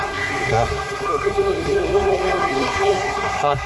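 A steady, held horn-like tone of one unchanging pitch lasting about three and a half seconds, cutting off shortly before the end.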